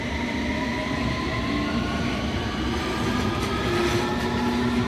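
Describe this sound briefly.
London Underground S Stock train pulling away from the platform as it accelerates. Its traction motors give a whine of several tones that climbs steadily in pitch, over wheel and rail noise.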